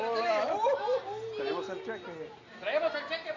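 Chatter of several people talking at once, voices overlapping, with a brief lull before it picks up again about two and a half seconds in.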